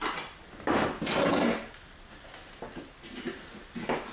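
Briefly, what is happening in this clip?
Wood stove being cleaned out.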